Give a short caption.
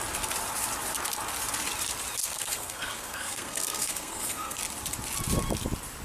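Irish Terrier puppies giving small squeaky yelps and whines, among scattered clicks.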